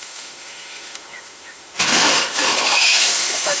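A few small clicks. Then, about halfway through, a sudden loud hiss from a pot of lentils boiling over a wood fire once its aluminium lid is off.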